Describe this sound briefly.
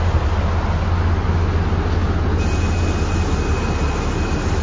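Inside a NefAZ 5299 city bus under way: a steady low engine drone with loud road and tyre rush.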